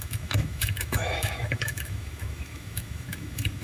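Small metallic clicks and ticks of a lock pick working the pins of a pin-tumbler lock held under a tension wrench, during single-pin picking. One sharper click comes about half a second in, and a brief scraping about a second in.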